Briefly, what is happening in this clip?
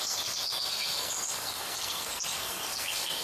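Several songbirds singing, with overlapping chirps and trills over a steady background hiss.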